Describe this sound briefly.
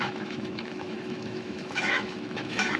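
A metal spoon stirring a thick mango sauce in a saucepan, scraping and tapping against the pot a handful of times.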